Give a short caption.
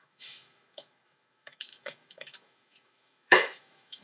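Small scattered clicks of a screwdriver and tiny T6 Torx screws against the aluminium bottom case of a MacBook Pro as the screws are taken out of the RAM bay.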